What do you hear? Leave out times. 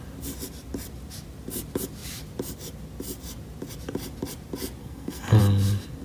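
Graphite pencil scratching on paper in many short, quick strokes as a sketch is drawn.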